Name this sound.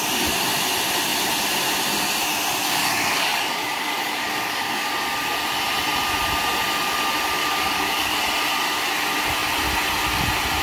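hair dryer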